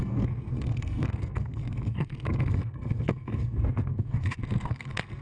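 Fountain speedboat running fast: wind buffeting the microphone over the engine's low rumble, with frequent sharp knocks and bangs.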